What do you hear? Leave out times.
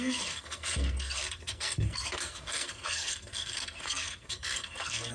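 Metal clunks, rattles and scraping as a Mazda RX-7's five-speed manual transmission is worked onto the back of the engine.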